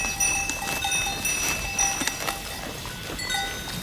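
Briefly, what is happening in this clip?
A herd of goats grazing: grass being torn and chewed close by, with small bells on the goats' collars clinking now and then.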